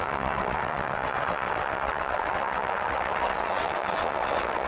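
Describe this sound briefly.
Steam locomotive C58 239, a C58-class tank-tender engine, working hard with a heavy load: its exhaust beats in a fast, even chuffing rhythm. The thick black smoke shows it is working hard.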